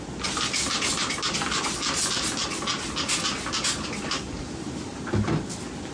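A cloth wiping and rubbing a wooden dresser, a quick run of faint scrubbing strokes lasting a few seconds, then a low thump about five seconds in.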